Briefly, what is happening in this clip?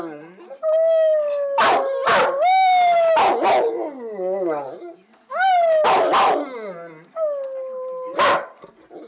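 Rottweiler howling. First come three long howls that slowly fall in pitch.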